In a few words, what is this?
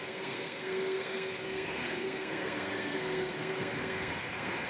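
steam locomotive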